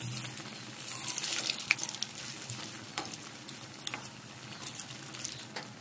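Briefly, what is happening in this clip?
Gram-flour-battered stuffed spine gourd chops sizzling as they fry in hot oil in a wok, with a metal spatula scraping and clicking against the pan as they are turned over.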